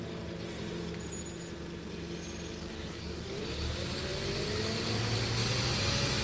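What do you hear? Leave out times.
Scania N230UD double-decker bus heard from inside on the upper deck: its diesel engine and ZF Ecolife automatic gearbox drive the bus along.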